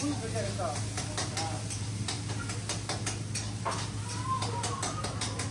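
Food frying at high heat in a pan on a gas range: a steady sizzle, with a metal spatula repeatedly clacking and scraping against the pan as it is stirred, over a steady low hum.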